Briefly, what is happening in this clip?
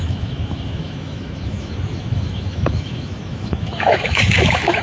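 Water sloshing and splashing as feet tread through a flooded, muddy field.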